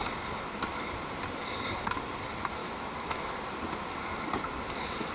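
A steady rushing noise with scattered light clicks and taps at irregular intervals, about one or two a second, from people climbing concrete steps.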